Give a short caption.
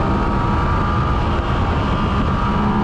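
Yamaha Tracer 900's 847 cc inline three-cylinder engine under way, over heavy wind and road rush.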